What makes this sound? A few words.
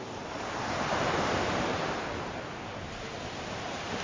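surf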